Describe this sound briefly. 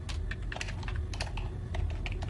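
Typing on a computer keyboard.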